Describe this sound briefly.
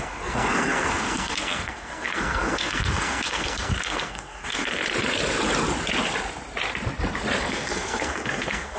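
Small sea waves washing and splashing over a pebble shore among rocks, a steady rush of water.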